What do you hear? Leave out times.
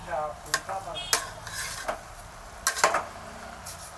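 A spoon or ladle stirring carrots and sugar in a large cooking pot, with irregular scrapes and clinks against the pot.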